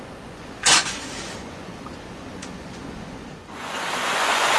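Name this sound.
water splashing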